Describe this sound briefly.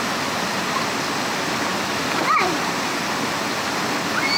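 Steady rush of water pouring over a low waterfall ledge into a shallow rocky stream.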